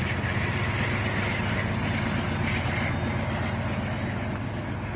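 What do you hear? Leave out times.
Long BNSF covered-hopper freight train rolling past, its wheels clicking over the rail joints.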